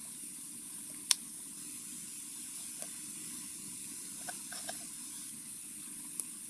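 Steady background hiss, with a few faint, sharp clicks scattered through it.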